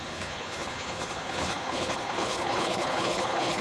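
Jet airliner flying overhead, its engine noise swelling steadily louder.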